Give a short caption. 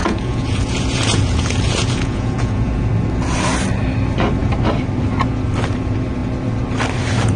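A plastic mailer bag and a small cardboard box being handled on a table: short spells of plastic rustling and crinkling.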